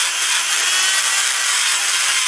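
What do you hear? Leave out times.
Handheld rotary tool with a small abrasive grinding stone grinding down the rivets on a tractor brake shoe.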